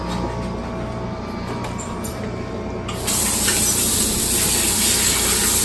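A low steady hum with a few faint ticks. About three seconds in, a kitchen faucet turns on and runs a steady stream into the sink, with hands being rinsed under it.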